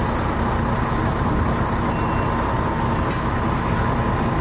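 Fire engine's motor running steadily, with a thin steady high tone over it.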